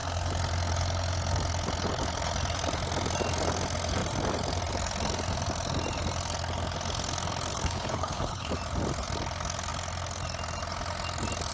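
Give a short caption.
1951 Oliver crawler tractor's engine running steadily under load as it drags a weighted pulling sled, a low, even drone.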